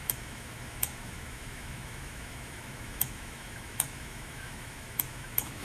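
Six short, isolated computer mouse clicks at irregular intervals over faint room tone.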